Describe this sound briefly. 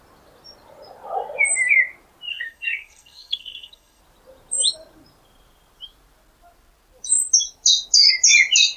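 Small birds chirping: scattered short high calls.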